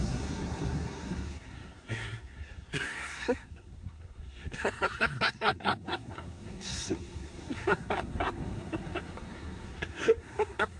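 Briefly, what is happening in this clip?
Surf washing up the beach.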